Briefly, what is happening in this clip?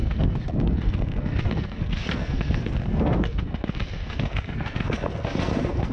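Hoofbeats of a grey horse galloping on turf, heard from the saddle as a fast run of thuds, with a heavy rumble of wind on the microphone underneath.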